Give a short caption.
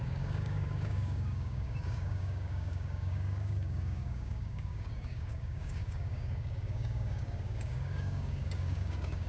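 Side-by-side UTV engine running under way off-road, heard from inside the open cab.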